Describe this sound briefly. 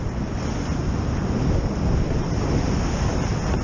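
Rushing whitewater of a creek rapid heard at close range from a kayak running down the drop.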